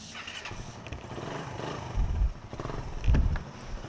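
Suzuki Raider 150's single-cylinder four-stroke engine running at idle through its aftermarket Daeng exhaust, with two brief louder low surges about two and three seconds in.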